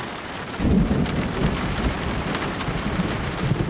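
Steady rain hissing, with a low rumble of thunder that comes in about a second in and rolls on.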